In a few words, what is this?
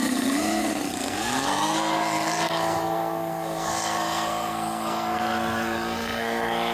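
model aircraft engine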